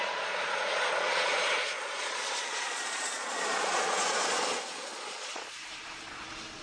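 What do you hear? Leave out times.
Jet airliner on landing approach passing low overhead.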